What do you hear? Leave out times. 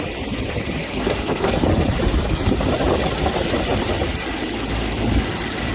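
Goodman heat pump outdoor unit running steadily in heat mode, its fan moving a lot of air, with a ticking where pine straw on the top grille is hitting the fan.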